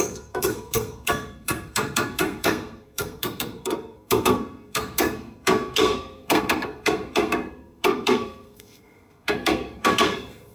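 A small hammer lightly tapping a new steel abutment clip onto a brake caliper bracket to seat it. It makes quick metallic taps, about three a second, each with a short ring, pauses briefly about eight seconds in, then gives a few more taps.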